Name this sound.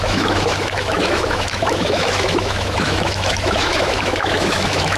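kayak paddle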